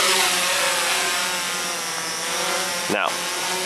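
Quadcopter's brushless motors and propellers whining steadily in flight, running on SimonK-flashed 30-amp speed controls. The whine fades and drops slightly in pitch over the first couple of seconds as the craft moves away.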